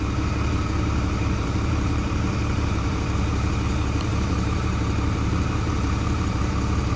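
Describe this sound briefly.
Steady hum of a running motor, with several even tones held level.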